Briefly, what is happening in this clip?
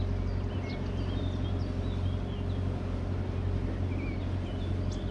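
Canal boat's inboard engine running steadily at cruising speed, a constant low drone, with birds singing along the banks throughout.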